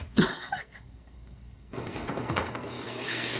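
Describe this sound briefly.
A few sharp knocks and thumps.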